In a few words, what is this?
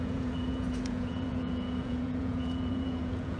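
reversing alarm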